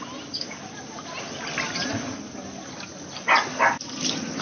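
Two short barks in quick succession, about three and a half seconds in, plausibly a dog, over a steady wash of shallow sea water.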